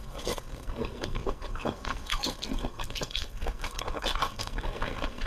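Close-up chewing and biting of spicy stir-fried abalone, with many short, irregular mouth clicks and smacks. The abalone meat is firm and springy.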